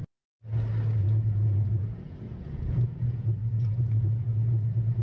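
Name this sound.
bass guitar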